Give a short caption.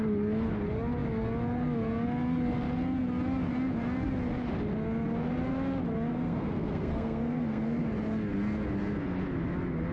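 Snowmobile engine running hard while ridden through deep snow, its pitch rising and falling again and again with the throttle, heard up close from the rider's seat.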